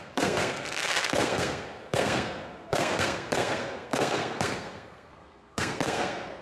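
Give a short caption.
Fireworks display.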